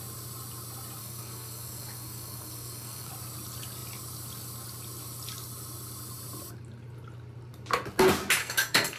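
Bathroom sink tap running steadily, shut off about six seconds in. A second later comes a loud clatter of hard objects knocking against the sink and counter, the loudest sound here.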